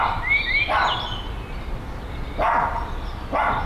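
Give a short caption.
Small birds singing and chirping over a low steady rumble.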